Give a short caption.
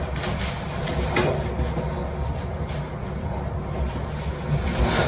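Soft rustling of a jacket being tugged and adjusted, with a few faint knocks and a low room hum.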